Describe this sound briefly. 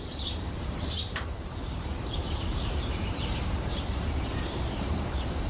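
Birds chirping and calling in many short, high notes over a steady low rumble.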